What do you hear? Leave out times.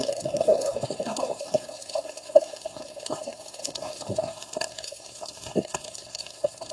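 Underwater sound: a constant crackle of many small clicks over hiss, with a steady hum underneath.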